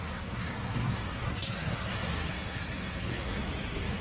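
Steady low rumble with a hiss above it, the background noise of an outdoor recording. One short, sharp high click comes about one and a half seconds in.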